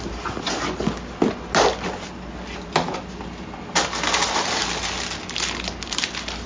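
Plastic candy bag (a bag of Reese's Pieces) crinkling as it is handled, with a few sharp knocks beforehand, the loudest a little under two seconds in.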